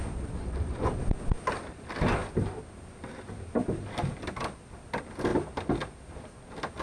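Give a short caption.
Irregular knocks, scrapes and rustles from a person working by hand under a house floor.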